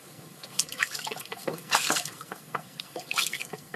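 Water splashing and dripping in a utility sink as two ten-week-old ducks swim and paddle in it: short irregular splashes, loudest about two seconds in and again about three and a half seconds in.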